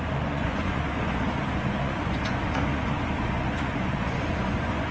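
A steady low machine hum, with a few faint light clicks around the middle.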